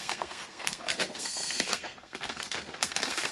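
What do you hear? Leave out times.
Plastic FedEx shipping mailer crinkling and rustling as it is opened and handled, a dense run of irregular crackles.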